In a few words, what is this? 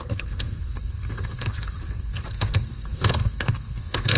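hand tools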